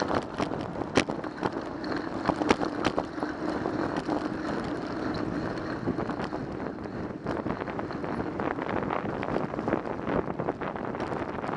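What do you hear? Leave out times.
Wind rushing over a bike-mounted camera's microphone as a bicycle rolls along a city street, with steady tyre and road noise. Frequent small clicks and knocks come as the bike rattles over cracked pavement.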